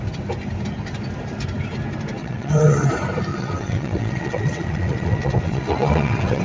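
Inside a semi truck's cab while driving slowly: a steady low engine and road rumble with constant small rattles and clicks, and a short squeak about three seconds in.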